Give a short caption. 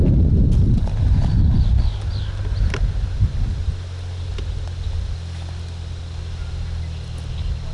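A bee smoker's bellows squeezed in a few puffs.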